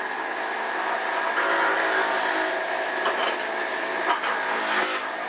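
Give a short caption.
Kitchen tap water running into a metal sink while greens are rinsed by hand: a steady hiss of running water with splashing that swells and eases as the hands move under the stream.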